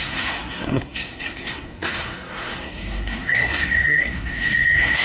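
Alexandrine parakeet whistling: one long thin whistle that starts about three and a half seconds in, rises briefly, then holds a steady pitch with a small upward flick partway. A faint click comes about a second in.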